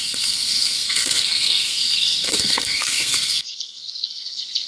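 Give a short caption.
Steady high-pitched insect chorus.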